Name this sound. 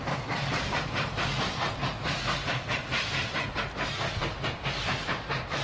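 steam locomotive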